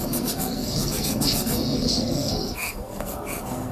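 Pencil sketching on sketchbook paper: faint, quick scratching strokes of the lead across the page, one after another.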